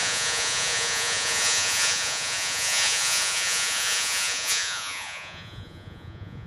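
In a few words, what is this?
circular saw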